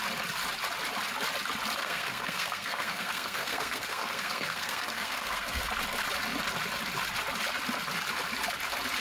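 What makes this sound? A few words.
fountain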